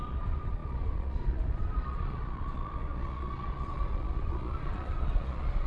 National Theater, Taiwan - Hurray
A group of high school students are practicing performances, Children and high school students each cheers, Sony PCM D50 + Soundman OKM II